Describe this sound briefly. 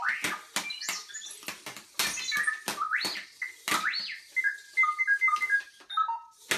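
R2-D2 droid beeps, chirps and whistles played through the sound system of a home-built R2-D2 replica. It gives rising and falling whistles.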